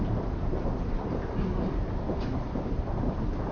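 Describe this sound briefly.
Electric commuter train running on the rails.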